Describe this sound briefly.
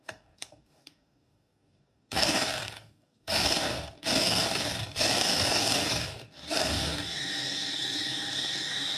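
Electric hand mixer whisking eggs and sugar in a bowl: a few light clicks.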